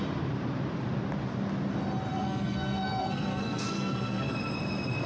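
New York City Subway 2 train running at the station, a steady noise of wheels and motors. A thin, high steady tone comes in about four and a half seconds in.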